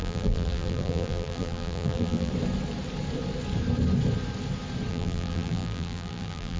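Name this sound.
explosions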